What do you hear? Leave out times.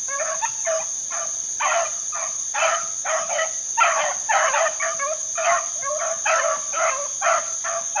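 A pack of rabbit dogs with young puppies among them, barking and baying over and over as they run a rabbit.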